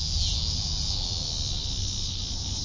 River Rd. near Linn Grove, IN, USA - Cicadas on the Wabash River, River Rd. near Linn Grove, IN, 46740, USA
Cicadas on the Wabash River, River Rd. near Linn Grove, IN. Recorded at an Arts in the Parks Soundscape workshop at Ouabache State Park, Bluffton, IN. Sponsored by the Indiana Arts Commission and the Indiana Department of Natural Resources.